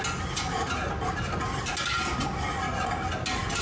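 A whisk stirring thickening mustard pickle sauce in a pot, with quick, irregular clinks and scrapes against the pan. The sauce is being stirred constantly to keep it from scorching while it heats toward the point where it gels.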